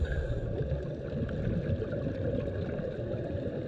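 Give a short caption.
Underwater ambience.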